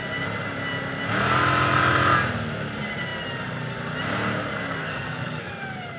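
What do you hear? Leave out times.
Stadium Super Truck's V8 engine at racing speed, heard from the roof: its pitch falls as the truck slows for corners and climbs again under acceleration, several times, over a steady rush of wind.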